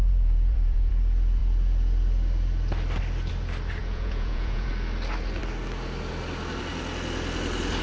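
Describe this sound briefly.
A 2003 Mazdaspeed Protege's turbocharged 2.0-litre four-cylinder engine idling steadily.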